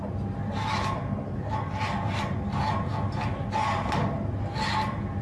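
An African grey parrot in its wire cage making a series of short, raspy sounds, irregularly spaced, about one or two a second, over a steady low hum.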